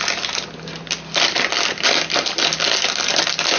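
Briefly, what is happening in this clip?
Thin clear plastic bag crinkling as hands unwrap a stepper motor from it. There are two spells of crackling.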